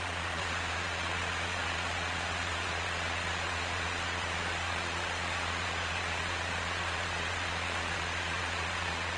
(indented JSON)
{
  "title": "Poznan, Mateckiego street - unreadable cd",
  "date": "2019-04-30 11:46:00",
  "description": "domestic recording. a sound that used to be almost an everyday experience but now becoming more and more obsolete. I'm getting rid of my old laptop. It's the last device I have with a cd drive. You can hear the sound of an unreadable cd. The drive is trying to access the files but it struggles and in the end just spins really fast endlessly. seems like I won't get to hear this any more. (roland r-07)",
  "latitude": "52.46",
  "longitude": "16.90",
  "altitude": "100",
  "timezone": "Europe/Warsaw"
}